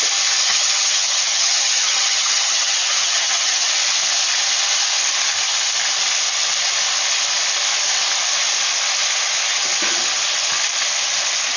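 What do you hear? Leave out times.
Chicken pieces sizzling steadily as they fry in hot oil in a nonstick kadai, cooking in the oil alone with no water added.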